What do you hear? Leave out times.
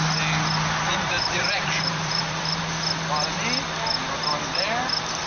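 Crickets chirping.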